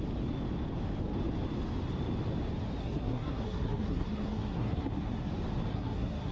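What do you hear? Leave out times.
Car driving steadily along an open road: constant road and wind noise with a thin, faint high whine over it.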